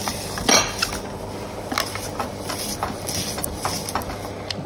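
Hand-cranked spiral slicer cutting a potato into spaghetti strands, with metallic clicks and one sharp clack about three-quarters of a second in.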